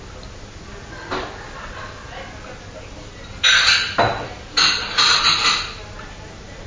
cologne, ubierring, cafe bude - cologne, south, ubierring, caffe bar
soundmap: cologne, / nrw
indoor atmo - cafe bude - mittags
project: social ambiences/ listen to the people - in & outdoor nearfield recording